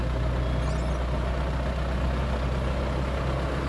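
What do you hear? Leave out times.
Hyundai dump truck's engine running steadily, its low note shifting a few times.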